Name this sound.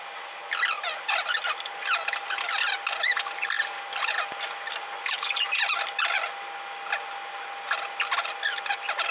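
marker pen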